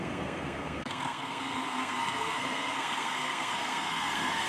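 Steady hum of idling emergency vehicles. A low rumble gives way abruptly, about a second in, to a steadier whirring hum with a faint high whine.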